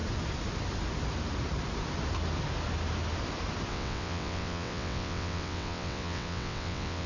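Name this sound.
waterfall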